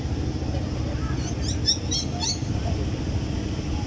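A bird calling with a quick run of high, short chirps a little over a second in, over a steady low rumble.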